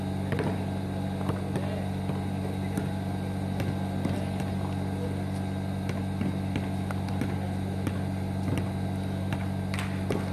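Steady low mechanical hum of several tones, with scattered sharp knocks.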